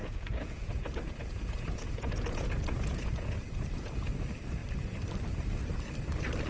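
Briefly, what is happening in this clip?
Mountain bike descending dirt singletrack: wind rushes over the camera microphone with a steady low rumble, and the tyres and frame give scattered clicks and rattles over the rough ground.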